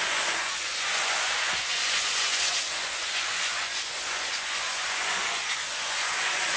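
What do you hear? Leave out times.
Brass adjustable mist nozzle on a garden hose spraying a fine mist onto garden soil.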